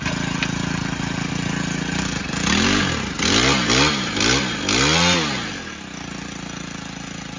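Makita four-stroke brush cutter engine starting, catching under half a second in and idling steadily. It is then revved four times in quick blips and drops back to idle.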